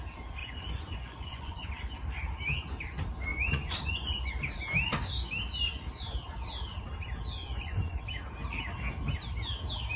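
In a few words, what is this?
chick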